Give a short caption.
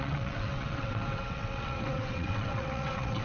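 JCB 3DX backhoe loader at work with its backhoe arm.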